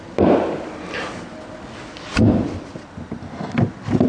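Two carpeted deck storage-compartment lids on an aluminum bass boat being shut, two thumps about two seconds apart, with light handling ticks near the end.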